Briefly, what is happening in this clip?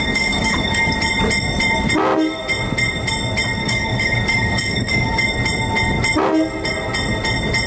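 Diesel locomotive's air horn sounding several tones at once, in four blasts with short breaks between them.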